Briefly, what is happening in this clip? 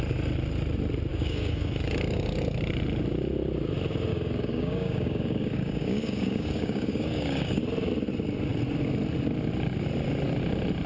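KTM enduro dirt bike engine running under a rider's throttle, heard from the rider's helmet.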